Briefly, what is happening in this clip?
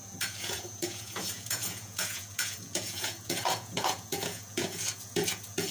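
Metal ladle stirring rice into broth in a metal cooking pot, knocking and scraping against the pot in a run of irregular clicks.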